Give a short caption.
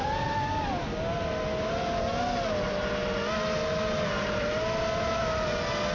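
Multirotor drone's propellers and motors whining, several close pitches rising and falling together over a steady low buzz.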